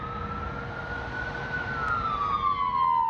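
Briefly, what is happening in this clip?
Ambulance siren going by on Code 3.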